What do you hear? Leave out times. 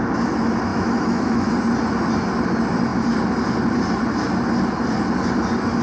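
Tracked excavator's diesel engine running steadily, with an even low hum and no change in speed.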